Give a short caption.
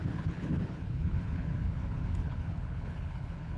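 Thunder rolling and rumbling in several long swells.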